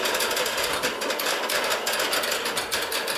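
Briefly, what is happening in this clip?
Dense, rapid machine-like rattling and clicking from a live experimental sound performance. It runs on steadily.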